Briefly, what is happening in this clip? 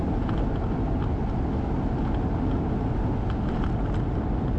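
Motorcycle engine running steadily at cruising speed, mixed with the rush of wind over the bike-mounted microphone.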